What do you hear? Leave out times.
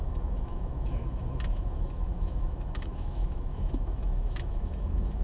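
Steady low rumble of a car's engine and tyres heard from inside the cabin while driving slowly, with a few short clicks scattered through it.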